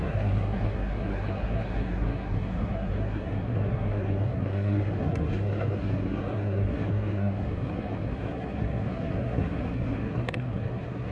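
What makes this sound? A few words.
boat engine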